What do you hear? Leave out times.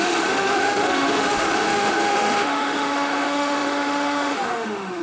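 Electric mixer-grinder (mixie) grinding a cut onion in its jar.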